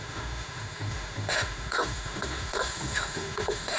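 Mussels in their shells being stirred with a spatula in a large metal wok of garlic butter: shells clatter and the spatula scrapes the pan in several sharp strokes starting about one and a half seconds in, over a low sizzle.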